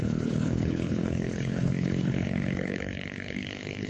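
Diesel-hauled passenger train running away down the track, its engine drone slowly fading as it recedes. A steady higher hiss grows in from about two seconds in.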